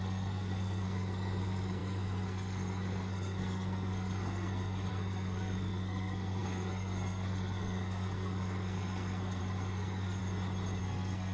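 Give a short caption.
Truck-mounted borewell drilling rig running steadily, a deep even drone that holds without change, over the hiss and splash of air-lifted water and slurry spraying out of the bore casing: the bore has struck water.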